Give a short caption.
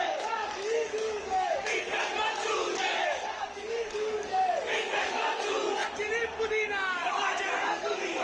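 Football stadium crowd chanting.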